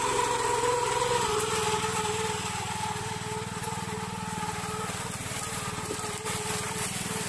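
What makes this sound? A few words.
tiller engine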